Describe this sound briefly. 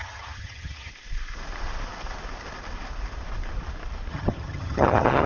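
Wind buffeting an action camera's microphone during a downhill run on packed snow, with the hiss of sliding over the snow.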